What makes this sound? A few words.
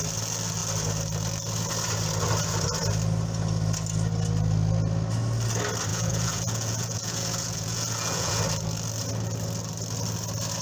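excavator mulcher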